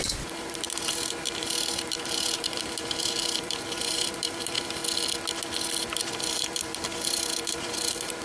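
Small screwdriver unscrewing the tiny steel screws from an aluminium enclosure lid, with many irregular light metallic clicks and ticks as the screws turn out and are set down. A faint steady hum lies underneath.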